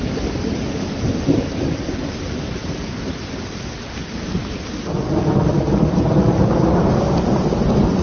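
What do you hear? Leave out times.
Heavy rain with rolling thunder: a steady hiss of rain.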